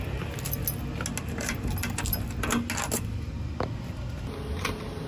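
A bunch of keys jangling, with a cluster of small metallic jingles and clicks about one and a half to three seconds in and a few single clicks after. A steady low rumble runs underneath.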